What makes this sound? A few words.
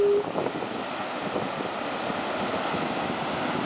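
foghorn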